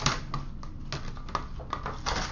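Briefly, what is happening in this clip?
Paper, cardboard and plastic packaging of sealed trading-card boxes being handled, crinkled and torn open.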